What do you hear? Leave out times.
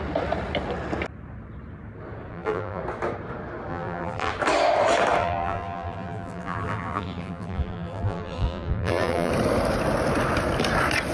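Skateboard tricks in a string of short clips: sharp pops and board slaps on concrete, with wheels rolling between them.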